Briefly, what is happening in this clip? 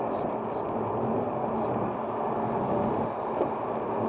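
Steady road and tyre noise of a car driving on a wet motorway in rain, heard from inside the cabin, with faint scattered ticks higher up.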